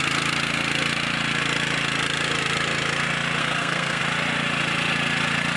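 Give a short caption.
Small single-cylinder engine of a walk-behind power tiller running steadily while the tiller works through a flooded paddy field on cage wheels.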